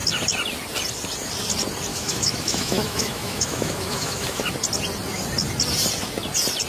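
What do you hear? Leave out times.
Insects chirping in a dense, steady chorus of many short, high-pitched chirps: a wild bush soundscape with no single loud event.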